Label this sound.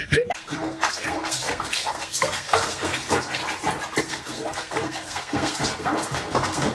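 water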